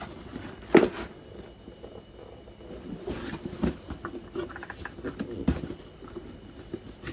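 Cardboard shoebox being handled and turned over in the hands: a sharp knock about half a second in, then scattered taps, scrapes and rubbing of cardboard as the lid is worked open.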